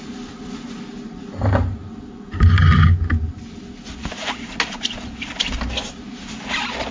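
Handling knocks and cloth rustling at a home espresso machine, loudest in a short low rumble about two and a half seconds in. Near the end a steady hiss begins: the steam wand purged into the towel wrapped around it.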